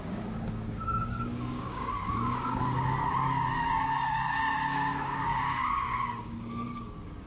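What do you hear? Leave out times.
1950s Ford F-100 pickup on a Crown Victoria Police Interceptor chassis doing donuts: its rear tyres squeal steadily as they spin on concrete.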